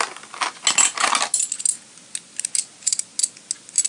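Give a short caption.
A Beyblade's die-cast metal wheel being handled and worked out of its clear plastic blister tray.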